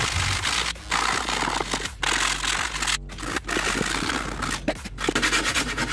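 Plywood panel scraping and rubbing against a small plywood speaker box as it is slid and pressed into place, in several stretches that stop suddenly for a moment between them.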